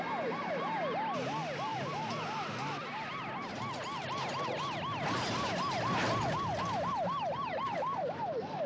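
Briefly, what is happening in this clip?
Police car sirens sounding a fast up-and-down warble, more than one siren at once, over the running engines of the chasing police cruisers.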